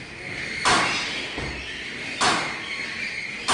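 Three loud, sharp bangs about a second and a half apart, like hammer blows, with a steady high whine between them.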